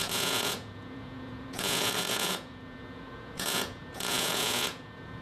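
MIG welder laying four short welds on a sheet-steel fender flare, each a burst of arc crackle lasting under a second with short pauses between. A steel filler rod is being fed into a wide gap between flare and fender.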